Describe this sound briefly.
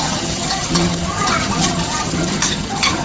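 Ground chicken sizzling in hot oil in a pan as it is sautéed and stirred with a spatula.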